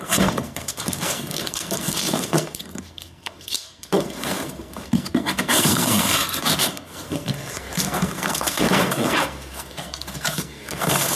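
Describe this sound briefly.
Cardboard packaging and the thin sheet-steel parts of an IKEA Helmer drawer unit being handled while it is unboxed: irregular scraping and rustling with many sharp knocks and clicks.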